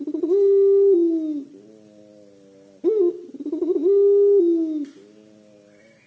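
Puter pelung, a long-voiced domestic Barbary (ringneck) dove, cooing twice about three seconds apart. Each coo is a short rising note followed by a long held note that slides down at the end.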